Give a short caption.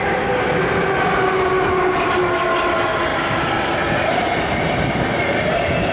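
Electric passenger train passing at speed, led by a Siemens Vectron Class 193 locomotive: its whine falls in pitch as it goes by. The whine gives way to the rushing noise of the coaches.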